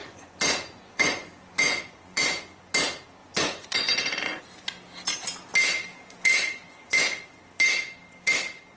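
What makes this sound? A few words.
hammer on anvil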